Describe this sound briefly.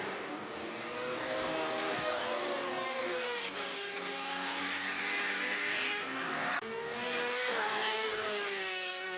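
British Superbike racing motorcycles lapping the circuit, their engines revving hard with no break. The engine notes climb and fall and step sharply at gear changes as bikes accelerate and brake past.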